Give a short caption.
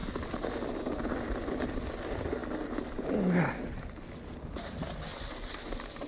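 Radon Slide Trail 10.0 mountain bike running fast down a rough, leaf-covered dirt trail: tyres rumbling and the bike rattling over the ground.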